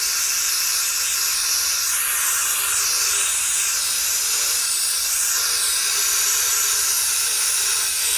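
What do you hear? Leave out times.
Compressed air hissing steadily from a handheld air blow gun, blowing uncured powder coat off bolt threads before curing.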